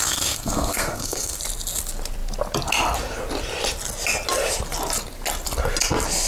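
Eating sounds from two people eating with their hands: chewing and mouth sounds, and fingers mixing and scraping food on ceramic plates, with scattered sharp clicks.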